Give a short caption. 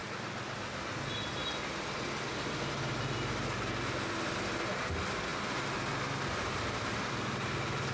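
Two robot vacuum-mops, an Ecovacs Deebot T9 and a Roborock S7, running together in mopping mode with their vibrating mop pads working.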